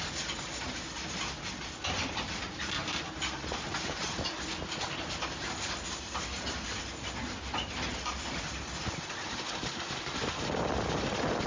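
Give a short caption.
Narrow-gauge railway train running, heard from on board.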